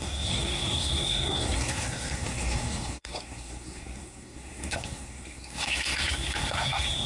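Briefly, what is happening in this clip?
Outdoor swamp ambience.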